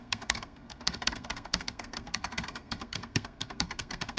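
Rapid, irregular key clicks of typing on a computer keyboard, several strokes a second.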